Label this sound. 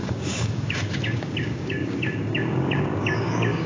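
bird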